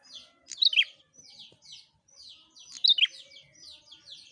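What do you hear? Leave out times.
A caged prenjak, a small long-tailed songbird, singing non-stop: a rapid chatter of short high notes.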